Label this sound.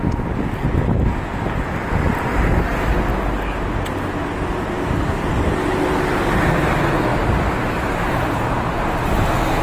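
traffic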